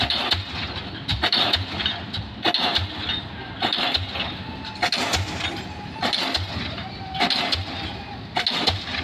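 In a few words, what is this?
pile hammer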